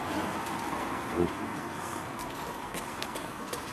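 A pigeon coos once, briefly, about one and a half seconds in, over steady outdoor background noise.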